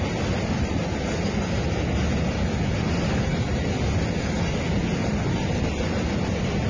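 Double-stack container freight train passing close by at speed: a loud, steady rumble and rush of the wagons on the rails.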